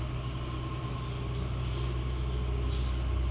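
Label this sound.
hum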